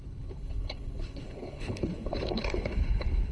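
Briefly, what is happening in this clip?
Scattered clicks and knocks of gear being handled in the bottom of a canoe.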